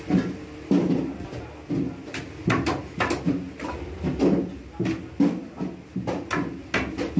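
Fish cut into steaks on a boti, a curved blade fixed upright, giving irregular chopping knocks as it cuts through flesh and bone, with pieces clattering into a metal bowl.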